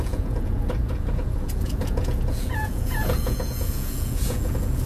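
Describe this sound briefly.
Diesel railcar running along the track.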